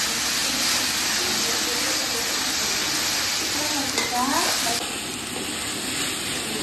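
A dark mixture sizzling as it fries in a black kadai on a gas burner, while a metal spatula stirs and scrapes it around the pan.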